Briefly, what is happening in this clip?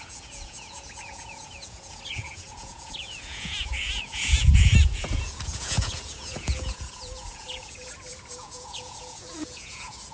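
Bush ambience: many small birds chirping and calling, over a steady high buzz of insects, with a repeated pulsing call running underneath.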